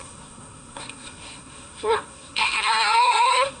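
Baby fussing angrily: a short sound about two seconds in, then a loud, high, drawn-out cry of about a second near the end.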